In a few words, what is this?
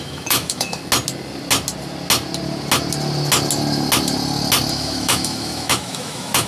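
hammer on anvil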